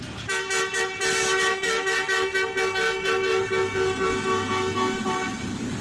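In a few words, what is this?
horn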